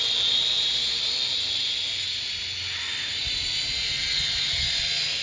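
Small toy quadcopter drone's electric motors and propellers running at speed as it lifts off the grass and hovers low: a steady high whine with an airy hiss.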